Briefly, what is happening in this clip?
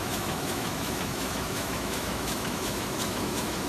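Heidelberg SM52 six-colour sheetfed offset press running, a loud steady mechanical clatter with a fast, even rhythm from its printing units and sheet transport.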